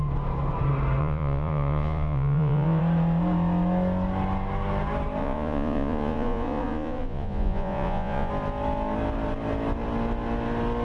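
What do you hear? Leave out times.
Car engine heard from inside the cabin, its pitch climbing and falling again and again as the car drives a twisty track.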